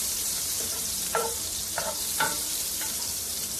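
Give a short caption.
A pat of butter sizzling and foaming in hot oil in a stainless steel pan.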